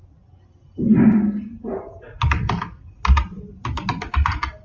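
Typing on a computer keyboard: a quick run of key presses from about two and a half seconds in until near the end. It is preceded by a short low sound about a second in.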